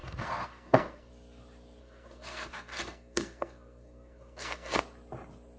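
A knife slicing lengthwise through an eggplant on a plastic cutting board: soft rasping cuts, each ending in a sharp tap of the blade on the board, three times.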